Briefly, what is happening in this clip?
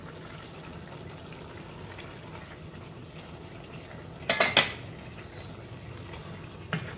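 Wooden spoon stirring a thick ground-beef picadillo in a skillet over a low sizzle, with scattered sharp knocks of the spoon against the pan.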